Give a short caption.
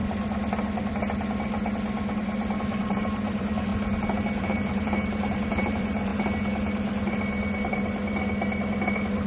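2016 Chevy Tahoe's 5.3-litre V8 idling steadily, with a rattle from under the truck. The rattle comes from the inside of the driver-side catalytic converter crumbling apart.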